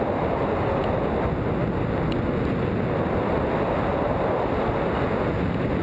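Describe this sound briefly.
Wind rushing loudly over the microphone of a camera mounted on a hang glider in flight.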